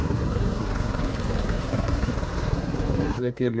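Royal Enfield Standard 350's single-cylinder engine running with a steady, rapid low beat as the motorcycle rides. It cuts off abruptly about three and a half seconds in.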